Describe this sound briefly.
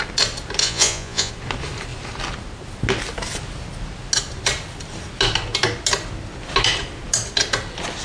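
Irregular small metallic clicks and taps.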